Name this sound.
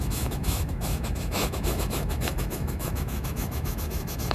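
pencil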